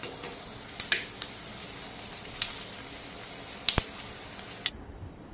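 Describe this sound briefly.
Puris frying in hot ghee in an aluminium kadai.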